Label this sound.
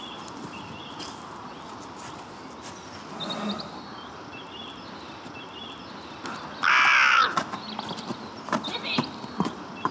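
crow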